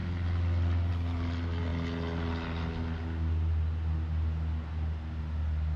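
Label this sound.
aircraft engine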